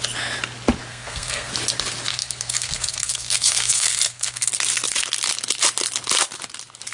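A 2002 Bowman baseball card pack's foil wrapper being torn open and crinkled by hand: a dense run of crackles and rips, busiest in the middle and dying away near the end.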